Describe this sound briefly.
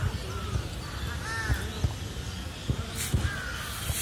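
Crows cawing again and again, several short calls overlapping, with scattered low thumps of footsteps on grass.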